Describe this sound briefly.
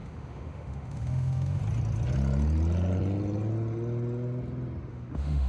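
Modified sports cars' engines revving as they pull slowly past.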